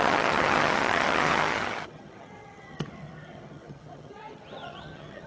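Football stadium crowd roaring in reaction to a shot on goal, cut off abruptly about two seconds in. After that comes a much quieter crowd background with faint whistles and one sharp click.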